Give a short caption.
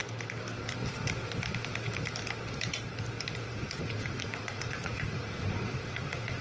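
Metal spoon beating raw eggs in a steel bowl: rapid, continuous clicking of the spoon against the steel.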